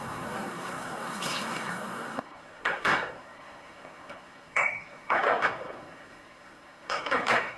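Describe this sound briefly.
Tap water running while empty glass jars are rinsed, with small knocks of glass.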